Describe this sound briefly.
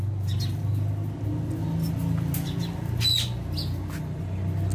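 Alexandrine parakeets giving a few short, sharp chirps and clicks.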